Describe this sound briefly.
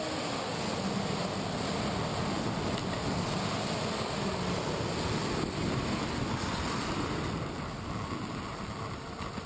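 Heavy city traffic close by: diesel buses running and idling alongside, a loud steady rumble with a wavering engine hum.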